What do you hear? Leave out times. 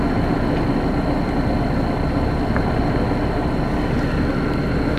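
A steady engine-like rumble at idle, unchanging throughout, with a thin high steady tone above it.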